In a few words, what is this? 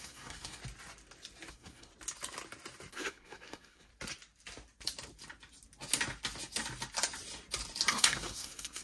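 packaging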